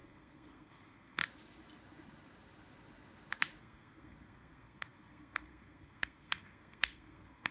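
Buttons on a handheld remote control duplicator clicking as they are pressed: about nine sharp, separate clicks at uneven intervals, two of them close together about three seconds in.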